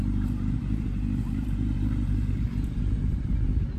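Car engine idling steadily, a constant deep rumble with an even, unchanging low pitch.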